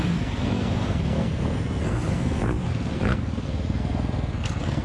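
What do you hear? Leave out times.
Several dirt bike engines running steadily and loudly.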